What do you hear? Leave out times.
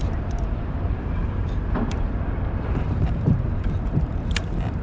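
Steady low rumble of wind and water around a fishing kayak on open sea.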